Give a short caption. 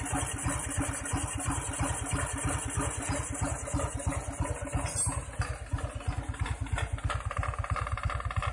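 Honda Wave 110i's single-cylinder four-stroke engine revving briefly.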